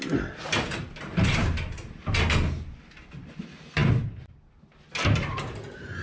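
A series of heavy wooden thumps and knocks in a wooden shed, about half a dozen at irregular spacing, the loudest one about four seconds in.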